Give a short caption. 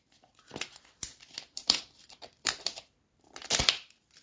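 The plastic wrapper on a Mini Brands capsule ball being picked at and peeled off. Scattered small crackles and clicks come first.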